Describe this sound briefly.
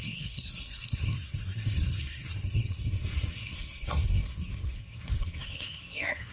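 Wind buffeting the microphone in uneven gusts, with birds chirping and calling in the background.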